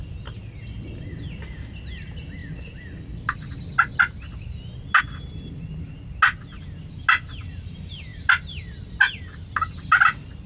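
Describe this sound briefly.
Wild turkeys calling.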